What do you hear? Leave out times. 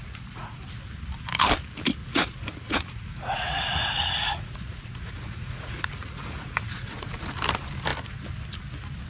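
Biting into and chewing a dry, crunchy cracker close to the microphone.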